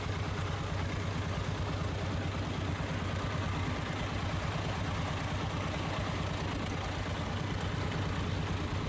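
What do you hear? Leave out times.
Small vintage tractor's diesel engine running steadily while pulling a plough.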